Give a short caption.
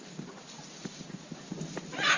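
Sheep pulling at and munching hay in a wooden pen, with many small knocks and rustles of hay, hooves and boards.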